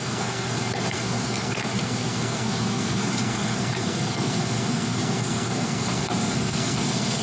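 Steady low machine hum, with a few light clicks from handling a plastic wiring connector on the front strut's damping sensor, about half a second in, one and a half seconds in and near the end.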